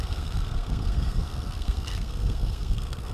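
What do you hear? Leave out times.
Wind rumbling over a handlebar-mounted microphone as a Trek 5500 carbon road bike rolls along pavement.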